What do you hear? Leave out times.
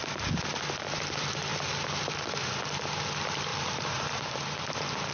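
Light rain falling on dry leaves and brush: many separate drops tick against a steady hiss.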